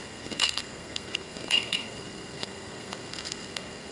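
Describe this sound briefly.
A handheld deburring tool scraping the edge of a laser-cut aluminum panel to take off leftover slag and burr, heard as a handful of short, separate scrapes and clicks, faint between strokes.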